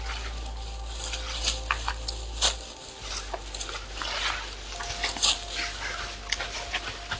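White-tailed buck nosing and stepping in dry fallen leaves while feeding, making irregular rustles and sharp crackles.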